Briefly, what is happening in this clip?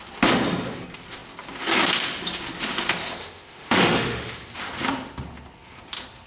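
A series of loud bangs or crashes.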